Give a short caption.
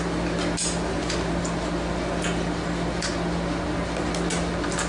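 A child's eating noises while she eats a burger and fries: scattered short lip smacks and chewing clicks.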